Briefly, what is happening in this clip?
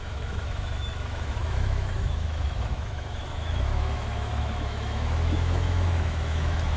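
Land Rover Freelander 2 driving off-road on dirt and sand, heard from beside the front wheel: a steady rumble of engine and tyres.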